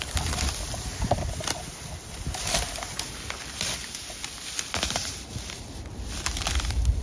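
Footsteps through dry grass and brushwood with a cloth sheet dragging over the ground, giving irregular crackles and snaps of dry stems and twigs.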